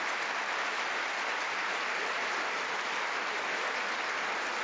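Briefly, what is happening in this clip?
A large crowd of House members applauding steadily.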